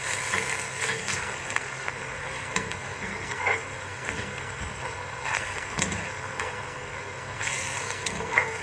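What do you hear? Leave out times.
Chicken pieces sizzling steadily in hot oil in a stainless steel pot while a metal slotted spatula stirs them, scraping and clicking against the pot.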